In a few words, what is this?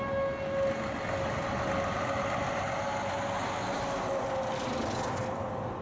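siren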